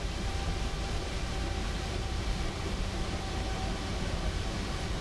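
Rubber-tyred MP05 Paris Metro train running through the tunnel, heard from inside the car: a steady, loud rush and rumble of running noise, with a faint steady whine that fades about three and a half seconds in.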